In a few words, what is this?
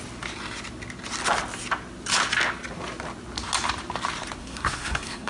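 paper sheets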